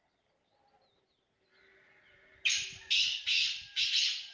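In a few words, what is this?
francolin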